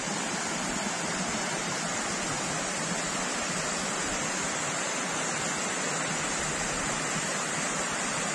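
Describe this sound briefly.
Tiered waterfall: water cascading down a rock face in a steady, unbroken rush.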